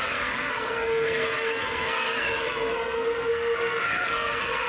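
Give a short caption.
Soundtrack of a Formula 1 pit-stop video playing over a room's speakers.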